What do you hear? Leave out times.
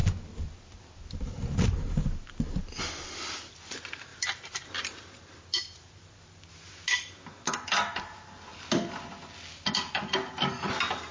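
Steel wrenches handled on a mower's belt-tensioner nut and bolt.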